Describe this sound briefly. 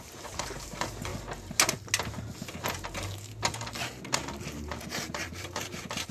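Carving knife and fork clicking and scraping against a metal roasting rack and pan while turkey breast is sliced, in irregular sharp ticks.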